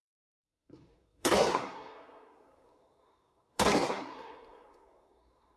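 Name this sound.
pistol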